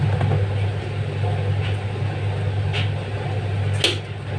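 A steady low hum, with light ticks and one sharp tap about four seconds in, as spice is shaken from a small jar into a stainless steel mixing bowl.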